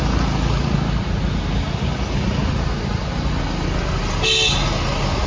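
Steady low rumble of a car driving, heard from inside the cabin, with a short vehicle-horn toot near the end and a brief low thump just after it.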